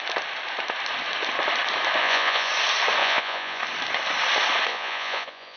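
New Year's Eve fireworks and firecrackers going off all across the town: a continuous crackle of many small, sharp bangs. The crackle eases briefly near the end.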